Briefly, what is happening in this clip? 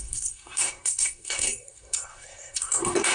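Tempering spluttering in hot oil in a steel pan.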